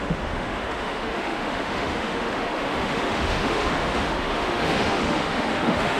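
Rushing whitewater of a flooded creek rapid, growing steadily louder as the canoe runs into the rapid.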